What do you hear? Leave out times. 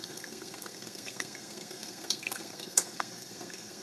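A thin stream of water from a kitchen faucet running steadily into a stainless steel sink, with scattered sharp ticks of drips and splashes.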